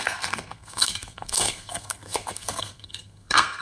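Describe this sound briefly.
Soft clay being worked out of thin flexible plastic moulds and handled: scattered clicks and crackles of the plastic, with longer stretches of peeling, tearing sounds.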